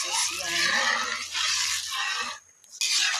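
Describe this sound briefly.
Metal spatula stirring and scraping through sauce in a metal wok, clinking against the pan.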